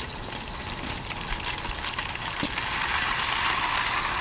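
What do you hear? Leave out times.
Small garden-railway train running on outdoor track: faint clicking and rattling of its wheels and couplings.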